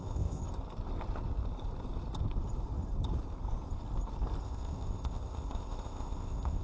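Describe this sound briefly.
Mountain bike riding fast down a rocky dirt trail: tyres rumbling and the bike rattling over stones, with wind buffeting the microphone.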